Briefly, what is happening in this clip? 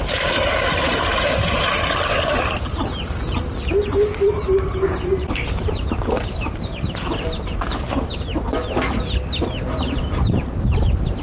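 Outdoor ambience of bird and farm-animal calls.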